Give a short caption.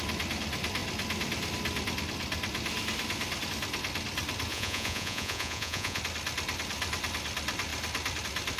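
Electric locomotive horn sounding two short blasts.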